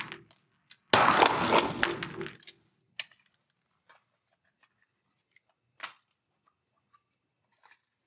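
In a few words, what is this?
pistol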